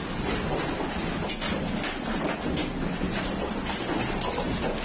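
Winds and rain of an EF4 tornado: a loud, steady rushing noise with a few scattered knocks.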